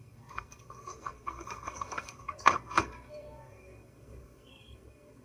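Hands handling a circuit board and wire: faint rustling and small clicks, with two sharper clicks about three seconds in, over a low steady hum.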